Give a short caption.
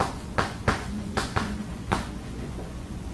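Chalk writing on a chalkboard.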